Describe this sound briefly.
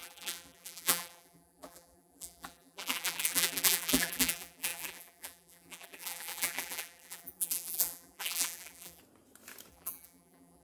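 Plastic flour packets crinkling and rustling as they are handled and flour is tipped out, mixed with irregular clinks and knocks of a stainless steel plate and cup.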